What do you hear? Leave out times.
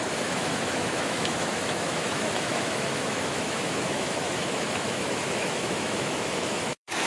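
A swollen, muddy river in flood after heavy rain, its water rushing steadily over stones.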